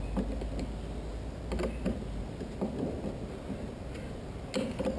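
Irregular light clicks and taps of a screwdriver and small metal parts as the cap is fitted back onto a pocketbike carburetor and screwed down, with one sharper click a little before the end.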